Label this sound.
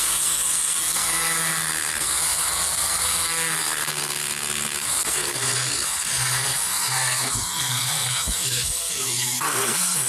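rotary tool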